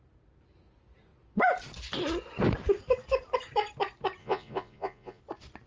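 Barking: a sudden loud bark about one and a half seconds in, a woman's imitation of a dog, then a few more barks and a quick run of short barks that fade away.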